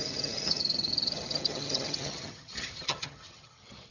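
Cordless drill boring a pilot hole through a wooden two-by-four cleat, its motor whining steadily, then stopping about two and a half seconds in. A few light knocks follow.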